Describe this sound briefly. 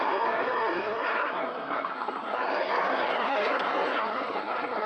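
Heavy wind rush buffeting the onboard action camera's microphone on an electric RC flying wing in flight, with a faint steady motor-and-propeller drone underneath.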